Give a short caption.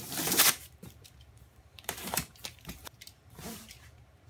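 A cardboard shipping box being unpacked: plastic packing straps pulled off, packing tape slit with a knife, and the cardboard flaps and plastic wrapping of a rolled foam block handled. It comes as a run of irregular clicks, rips, knocks and scrapes.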